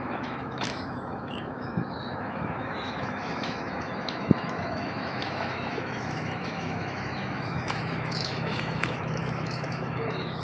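Road traffic noise from a line of cars and a city bus: a steady hum of engines that grows a little stronger from about halfway, with one sharp click about four and a half seconds in.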